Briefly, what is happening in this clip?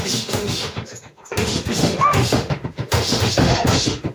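Boxing-glove jabs landing on a punching dummy and a double-end bag.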